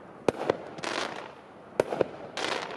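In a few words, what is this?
fireworks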